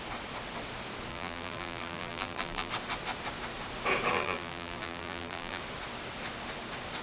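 Felt-tip marker scratching across paper in quick short strokes as it fills in a solid black area, a run of about six strokes a second around two and a half seconds in and sparser strokes later, over a steady hiss. A brief breathy sniff comes a little past the middle.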